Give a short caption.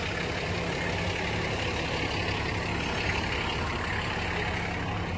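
Off-road 4x4 vehicle engine running steadily at a constant speed, a low even hum with no revving.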